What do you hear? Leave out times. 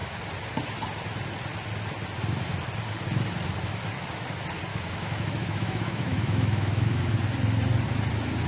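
A motor vehicle engine idling, a low rumble that swells and fades, over a steady high hiss.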